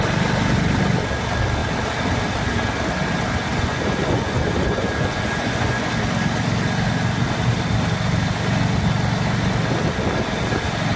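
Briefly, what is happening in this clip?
Motorcycle engine running at road speed, a steady low drone with a haze of wind noise; the engine note drops and comes back up several times, as on and off the throttle through curves.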